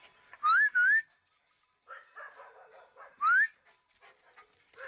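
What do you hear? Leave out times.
Dogs barking.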